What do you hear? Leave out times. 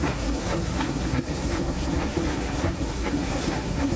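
Cab sound of the C.K. Holliday, a 4-4-0 steam locomotive, running: a loud, steady rumble and hiss.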